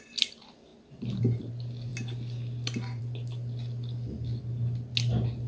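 A person chewing food with the mouth near the microphone: scattered soft wet clicks and smacks. A steady low hum comes in about a second in and continues.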